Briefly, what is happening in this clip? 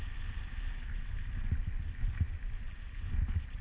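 A bicycle rolling downhill over a rough unpaved road, with a heavy low rumble of wind buffeting the microphone and frequent small knocks and jolts from the bumps.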